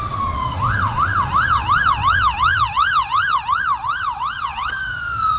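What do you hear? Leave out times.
Ambulance siren on a BC Ambulance Service unit responding through an intersection.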